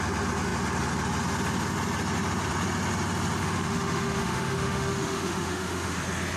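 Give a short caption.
SM30 diesel shunting locomotive's engine running as the locomotive moves slowly past with its train. The low engine hum shifts in steps and grows louder as it draws near.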